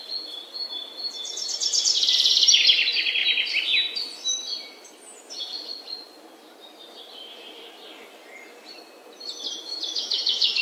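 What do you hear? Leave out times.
Birds singing.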